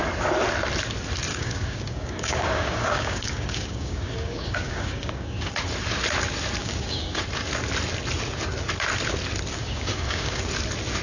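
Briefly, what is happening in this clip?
Hands squeezing and crumbling wet red dirt in a bowl of muddy water: sloshing and wet crumbling.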